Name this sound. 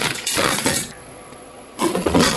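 food handling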